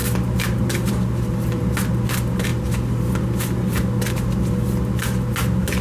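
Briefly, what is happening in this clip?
A deck of large tarot cards being shuffled by hand: a string of irregular short slaps and riffles of card against card, over a steady low hum.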